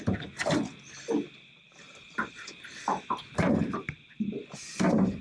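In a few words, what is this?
boat deck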